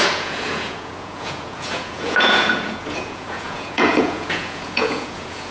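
Wooden folding deck chair worked by hand: a scrape near the start, then three sharp clacks of the rails and their metal pivot fittings knocking together, the first ringing briefly.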